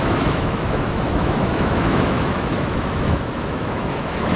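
Surf washing up the beach: small waves breaking and foaming over the sand at the water's edge, a steady rushing noise, with wind buffeting the microphone.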